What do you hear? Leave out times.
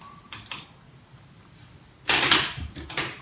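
A puppy's mouth making small wet smacking and licking sounds as water is syringed into it.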